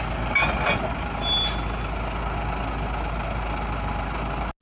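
International flatbed dump truck's engine running steadily with its bed raised, with two sharp knocks about half a second in and a short high beep about one and a half seconds in. The sound stops abruptly near the end.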